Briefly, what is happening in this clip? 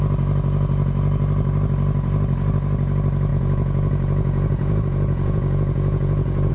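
1999 Yamaha YZF-R6's 599 cc inline-four engine idling steadily.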